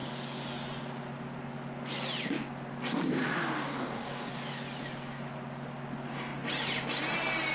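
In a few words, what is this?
hammer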